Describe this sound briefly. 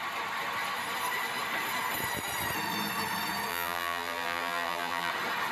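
Sawmill saw blade cutting through a large, dry bengkirai (yellow balau) hardwood log: a steady mechanical run with a high-pitched whine.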